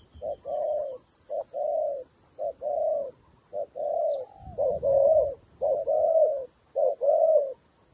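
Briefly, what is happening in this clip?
Spotted dove cooing.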